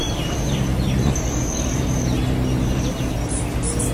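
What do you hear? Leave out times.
Hummingbirds: short, high, thin chirps over a steady low hum.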